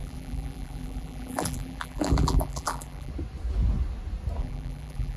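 Painted figurine cracking and shattering under a rolling car tyre: a sharp crack, then a quick cluster of crunching cracks about one and a half seconds in, and a few more cracks near the end as the tyre rolls over the pieces. A low rumble from the tyre runs underneath.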